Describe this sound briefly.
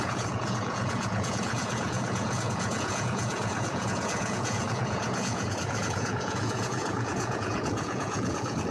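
Vehicle engine running at a steady idle, recorded close up in the open engine bay.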